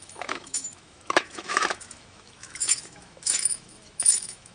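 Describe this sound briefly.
Boiled snail shells clicking against each other and an aluminium basin as they are picked out and shelled by hand: about a dozen separate sharp clinks.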